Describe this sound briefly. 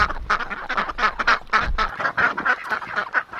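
A flock of Khaki Campbell ducks quacking, many short calls in quick succession, overlapping into a steady chatter.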